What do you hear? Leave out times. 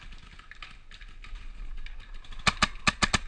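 Paintball markers firing in quick strings of shots.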